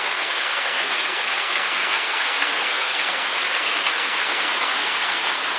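Water running and splashing steadily down an artificial rock garden into a koi pond, an even rushing sound with no breaks.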